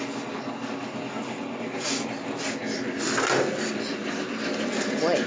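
Steady kitchen room hum with a few light clicks and one sharp knock a little past halfway, as the baking tray of cookies is handled on the way to the oven.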